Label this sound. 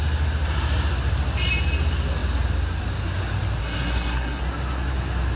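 vehicle engine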